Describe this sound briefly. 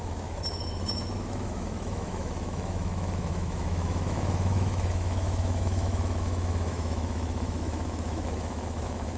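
Street traffic in the rain: a steady hiss of rain and tyres on the wet road with vehicle engines running.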